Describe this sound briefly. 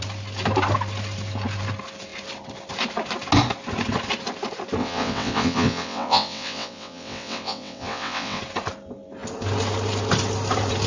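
Kitchen mixer tap running into a steel sink while pots and pans are scrubbed and rinsed, with occasional sharp knocks of cookware against the sink.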